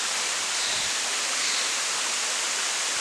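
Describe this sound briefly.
Steady rush of water flowing over rocks in a forest stream.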